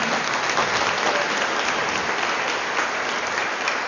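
Congregation applauding: many people clapping steadily.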